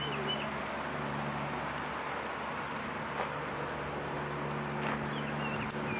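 Steady low motor hum, with a bird's short chirping call near the start and again near the end.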